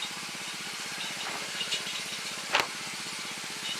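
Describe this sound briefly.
Weima WM 900 tiller's 7 hp engine running steadily while its rotary tines churn hard, compacted soil, with scattered sharp clicks.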